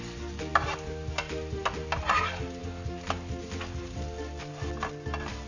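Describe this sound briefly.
Hotteok pancakes frying in oil in a non-stick pan with a steady sizzle. A metal spatula clicks and scrapes against the pan many times at irregular intervals as the pancakes are turned and pressed.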